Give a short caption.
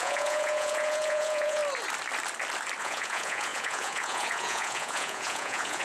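Crowd applauding in the stands, with a few long cheering shouts over the clapping.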